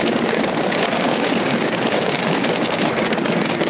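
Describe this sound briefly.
Gyrocopter in flight: its engine and propeller drone steadily under heavy wind rushing over the microphone.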